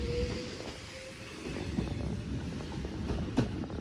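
Wakayama Electric Railway 2270-series electric train pulling away: a motor whine rising in pitch fades out about a second in, leaving the rumble of the wheels and clicks over the rail joints as the train moves off, with one sharp click about three and a half seconds in.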